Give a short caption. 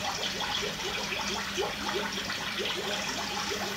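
Aquarium water trickling and bubbling faintly and steadily, a continuous fine patter of small splashes.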